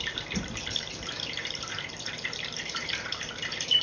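A thin stream of water pouring steadily from a small hole in a plastic bottle into a glass dish that already holds water, making a continuous light trickling splash.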